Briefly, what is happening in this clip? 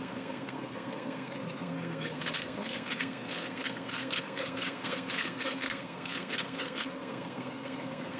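Vegetables cooking in oil in a pan, a gentle steady sizzle over a faint hum.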